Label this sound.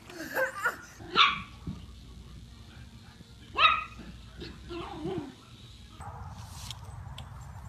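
dog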